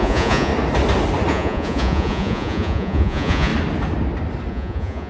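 New York City subway train running through the station with a heavy rumble, its wheels clacking over rail joints. The sound fades away over the last couple of seconds.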